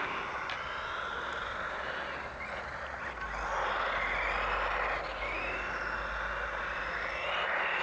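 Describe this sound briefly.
Small 1:16 four-wheel-drive electric RC car driving on asphalt: its motor whine and tyre noise rise and fall in pitch and loudness as it speeds up and slows.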